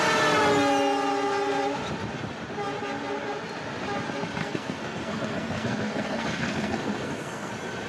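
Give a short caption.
Twin WDM3A diesel-electric locomotives come closer.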